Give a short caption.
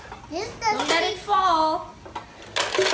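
A toddler's voice making short wordless vocal sounds in three bouts, between a few sharp knocks and clatters from a hard plastic toy garbage truck being handled.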